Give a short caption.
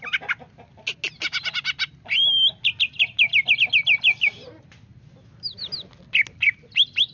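Greater green leafbird (cucak ijo) singing.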